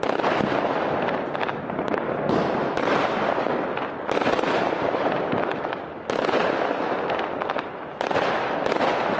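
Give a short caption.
Large fireworks display going off in a continuous barrage.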